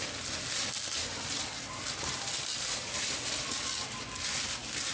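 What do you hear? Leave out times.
Handling noise: a plastic sheet rustling and crinkling, with scattered clicks and taps of plastic laptop parts as a screen panel is fitted into its lid.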